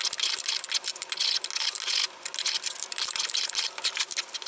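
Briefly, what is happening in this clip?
Small walnut puzzle blocks being chamfered by hand: rapid, repeated rasping strokes of wood against a hand tool.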